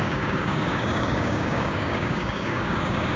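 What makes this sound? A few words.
gas torch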